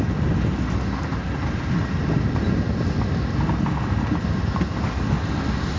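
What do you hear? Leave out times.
A slow-moving train rolls past: steel wheels run over the rail with scattered clicks and a faint squeal, and diesel locomotive engines run underneath.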